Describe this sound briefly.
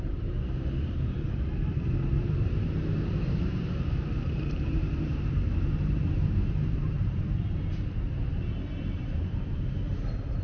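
City street at night: a steady rumble of road traffic passing close by, with no single sound standing out.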